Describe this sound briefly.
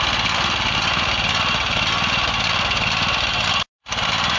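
Small engine of a walk-behind rice transplanter running steadily.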